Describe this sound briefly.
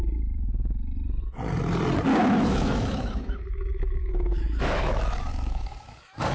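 A domestic cat yowling and growling loudly with its mouth open.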